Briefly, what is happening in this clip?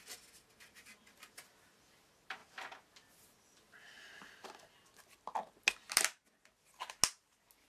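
Scattered light clicks and taps of small plastic craft containers and caps being handled on a table.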